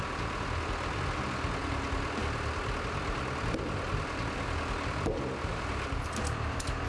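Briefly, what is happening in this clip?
Skid steer loader's engine running steadily.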